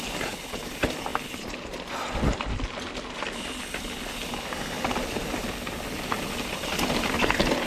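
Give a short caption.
Mountain bike being ridden along a dirt trail: tyres rolling over dirt and rocks, with scattered rattles and knocks from the bike and wind noise on the microphone.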